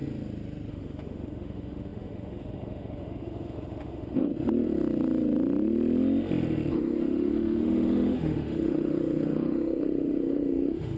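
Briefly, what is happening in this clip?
Honda dirt bike engine running under changing throttle while riding a rough trail.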